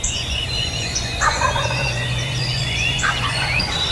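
Wild turkey gobbling twice, about one and a half seconds in and again past the middle, over many songbirds chirping and trilling. A low steady hum sits underneath through the middle.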